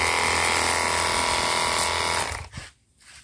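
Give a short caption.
Cordless battery pressure washer's motor and pump whining as it sprays water. It is switched on and off with the trigger.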